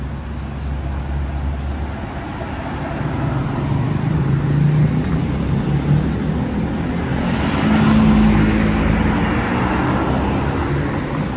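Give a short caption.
Road traffic on a city street.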